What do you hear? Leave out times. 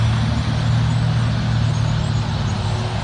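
Road traffic moving through a roundabout: car and truck engines and tyre noise running steadily.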